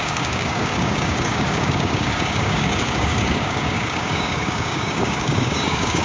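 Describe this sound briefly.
Diesel engines of crawler-mounted AMECA T-28 track-laying machines running steadily as they move a set of railway points.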